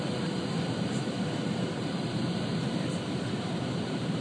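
Jet airliner cabin noise heard inside the cabin beside the wing: a steady low rushing of the jet engines and the airflow over the fuselage, with a faint steady hum.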